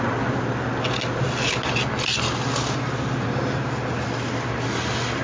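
A few short scrapes and clicks between about one and two and a half seconds in: the soldering iron or a metal tool scraping against the tiny circuit board during hand soldering, over a steady low hum.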